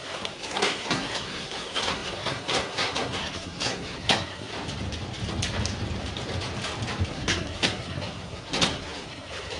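Rain falling during a thunderstorm: a steady hiss, with sharp ticks of single drops striking close by, a few of them louder than the rest.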